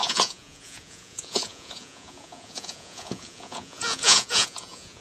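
Short scrapes and clicks of hands handling a plastic outlet at its wall box, with a hand or arm rubbing close to the microphone. The loudest scraping comes about four seconds in.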